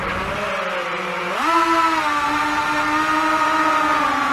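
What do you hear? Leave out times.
DJI first-person-view quadcopter's motors and propellers whining as it takes off.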